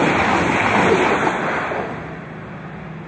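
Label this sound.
level crossing alarm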